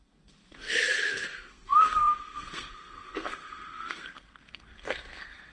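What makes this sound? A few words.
whistling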